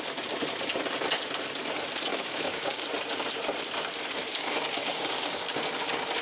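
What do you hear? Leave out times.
Hailstorm: hailstones and heavy rain pelting down in a dense, steady clatter of small hard impacts.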